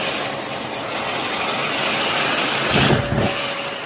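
Hand-held hot-air blower running steadily with a rushing hiss as it blows straight at a plate. About three seconds in comes a louder, deeper rush of air.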